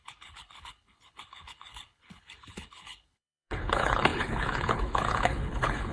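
A dog gnawing and licking a plush toy: a quick run of soft scratchy clicks. After a brief gap, a much louder, noisier stretch with a couple of sharp hits as a puppy paws at a spring doorstop.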